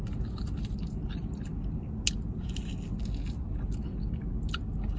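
A person chewing a bite of smoked pork rib that comes cleanly off the bone, with scattered faint wet mouth clicks over a steady low hum.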